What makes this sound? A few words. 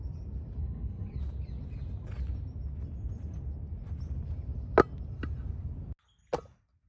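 outdoor ambience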